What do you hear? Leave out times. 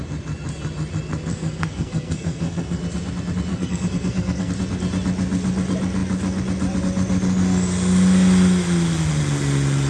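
Ford TW10 tractor's turbocharged diesel engine held at high revs on the line.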